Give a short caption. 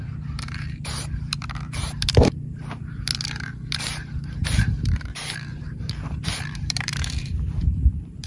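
Aerosol spray paint can sprayed in a series of short hisses, spotting accent paint through mesh netting.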